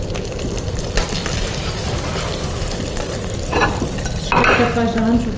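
Dried chilies, butter and paprika frying in oil in a small enamel pot as homemade chili oil: a steady sizzle, with a spoon stirring and lightly clicking against the pot. A brief louder sound comes about four and a half seconds in.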